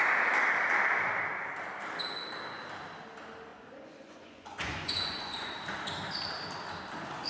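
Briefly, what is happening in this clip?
Table tennis rallies in a sports hall: a stream of sharp clicks of celluloid balls striking paddles and tables, with short high squeaks of shoes on the court floor, over a hiss that swells and fades in long stretches.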